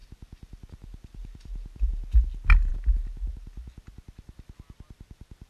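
Footfalls of a trail runner passing close by on a dirt forest path: a short run of heavy thuds, about three per second, that swells and fades about one and a half seconds in. Under them is a faint, fast, even ticking.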